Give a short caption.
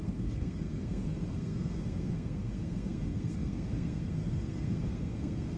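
Steady low roar of a Boeing 737 airliner's engines and airflow, heard from inside the passenger cabin during the descent to land.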